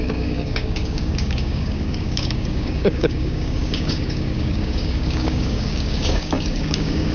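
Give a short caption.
Fishing boat's engine running steadily as a low rumble, with a few light clicks and knocks on deck.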